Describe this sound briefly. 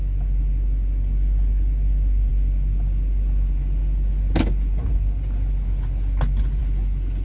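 Low, steady rumble of a car's engine and tyres heard inside the cabin while driving slowly, with a few sharp knocks scattered through it.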